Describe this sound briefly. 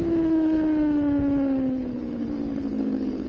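Onboard sound of a 2016 Kawasaki ZX-10R's inline-four engine lapping a track, heard from the handlebar area with wind rushing past. The revs climb and fall several times through the corners.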